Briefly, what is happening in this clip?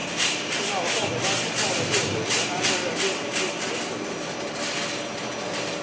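Perforated cable tray roll forming line running as a punched steel sheet is fed along the roller conveyor into the forming stands. It makes a steady mechanical hum.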